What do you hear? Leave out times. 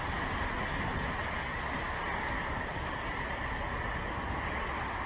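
Motor scooter riding in city traffic, heard from a helmet camera, with wind rushing over the microphone.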